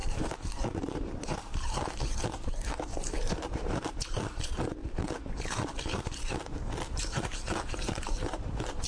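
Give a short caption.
Close-miked crunching and chewing of freezer frost, a dense run of crackly bites with a spoon scraping through the frost.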